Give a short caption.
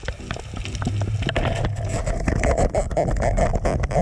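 Underwater sound picked up by a diving camera: a steady low rumble of water with many sharp clicks and knocks as a gloved hand and a lobster net work against the reef rock and stir up sand.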